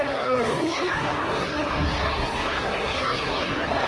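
Wrestling audience calling out and shouting, many overlapping voices with children's among them.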